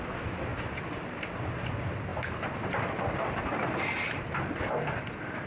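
Eating noises: soft chewing with small clicks and smacks, and faint taps on a steel plate held in the hands. The clicks come thicker from about one and a half seconds in.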